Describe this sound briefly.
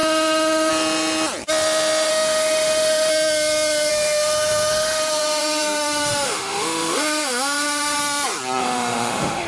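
Motor of a handheld power trimmer running steadily at speed during hedge and ivy trimming.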